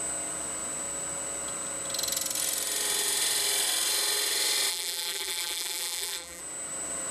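Wood lathe running steadily with a faint whine. From about two seconds in until near the end, a parting tool cuts a marking groove into the spinning wooden insert: a loud, even scraping hiss lasting about four seconds, then the lathe alone again.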